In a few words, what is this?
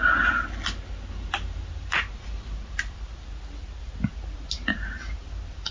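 diamond painting pen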